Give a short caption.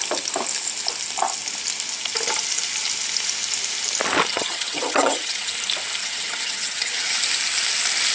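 Chopped onions frying in oil in a non-stick pan, sizzling with scattered crackles as a spatula stirs them.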